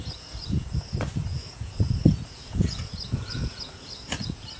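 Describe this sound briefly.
Crickets chirping steadily.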